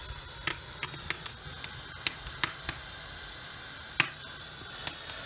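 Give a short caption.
Wood fire in the rocket stove's firebox crackling.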